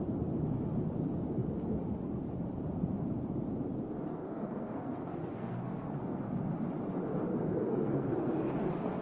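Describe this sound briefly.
A steady low rumbling underwater ambience.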